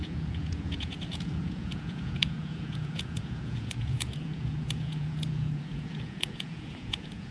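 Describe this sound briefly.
Eastern chipmunk cracking and nibbling sunflower seed hulls close to the microphone.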